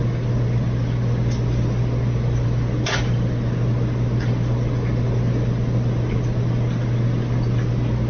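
Steady low hum of room tone, with a single short click about three seconds in.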